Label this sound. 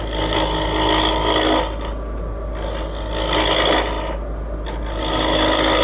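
wood lathe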